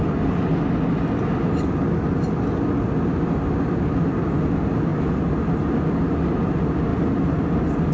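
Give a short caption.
Steady low rumble of jet engines and rushing air inside an airliner cabin in flight, picked up by a phone's microphone.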